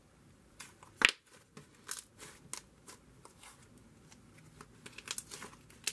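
Thick cloud-cream slime being squished, folded and stretched by hand, giving irregular soft crackles and clicks, with one louder click about a second in.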